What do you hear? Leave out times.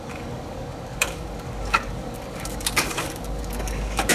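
Scattered small clicks and light knocks from hands working a large-capacitor circuit board loose from an air conditioner's metal control box.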